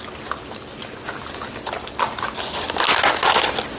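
Soft, moist licorice being chewed, with faint wet mouth clicks, then two louder crackly sounds close together about three seconds in.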